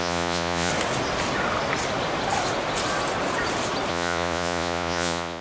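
Outdoor ambience: a steady hiss with soft, irregular crunching footsteps on a leaf-covered dirt path and a few faint chirps. It cuts off abruptly near the end.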